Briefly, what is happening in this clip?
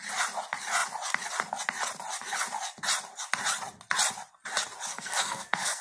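Besan batter being stirred briskly in a ceramic bowl, a rapid run of wet scraping strokes against the bowl, worked to keep lumps from forming.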